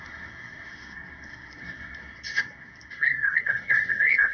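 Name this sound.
whistle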